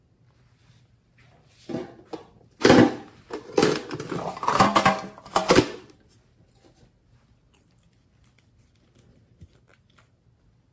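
Metal tin box and small items handled close up: a few seconds of clattering, rattling clicks, loudest in the middle, then a few faint clicks.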